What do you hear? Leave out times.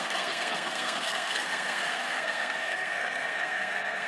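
Vorwerk Thermomix food processor's motor running at speed, a loud steady whirring with a high whine held at one pitch.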